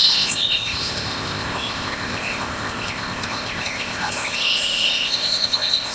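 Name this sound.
songbird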